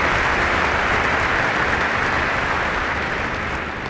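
Tennis crowd applauding: a steady spread of clapping between points.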